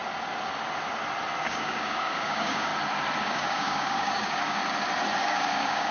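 Red Hen diesel railcar running as it rolls slowly past at close range, its engine note steady and growing gradually louder.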